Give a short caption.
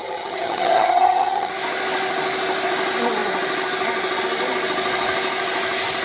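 Steam locomotive hissing steadily as its steam builds.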